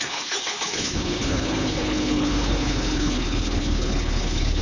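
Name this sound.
car engine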